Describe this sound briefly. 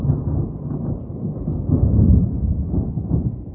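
Thunder.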